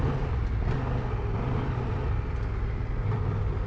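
Triumph Tiger 1200 Rally's three-cylinder engine running steadily while riding off-road, with wind and road noise underneath.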